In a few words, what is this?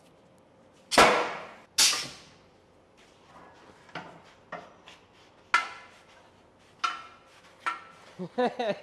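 pneumatic clamp rack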